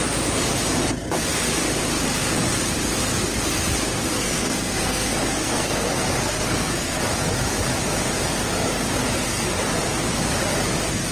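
Pressure washer jet spraying water onto a truck's tire and wheel, rinsing off soap: a steady hiss with a brief dip about half a second in.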